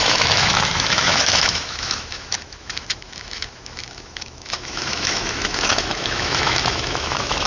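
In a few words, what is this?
snow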